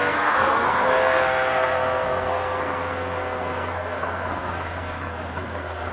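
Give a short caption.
Electric RC model RV-9 airplane flying.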